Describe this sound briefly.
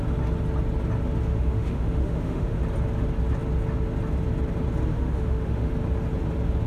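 Combine harvester running steadily while cutting a cereal crop, heard from inside the cab: a constant low engine and machinery drone with a steady whine over it.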